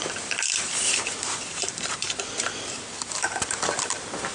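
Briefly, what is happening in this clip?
Light clicks and taps of small parts being handled as the stone's screw is fitted back into a Wintersteiger Discman ski edge sharpener.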